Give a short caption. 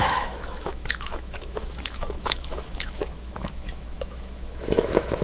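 Close-miked eating sounds: chewing with many short wet mouth clicks.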